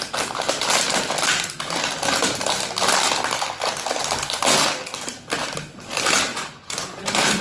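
Small plastic packet of salted peanuts crinkling as it is torn open by hand: a run of quick, irregular crackles, the loudest a little past halfway.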